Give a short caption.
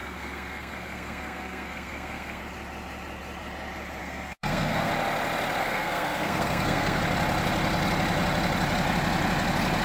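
Heavy diesel truck engine idling steadily, in three stretches that change abruptly at two cuts.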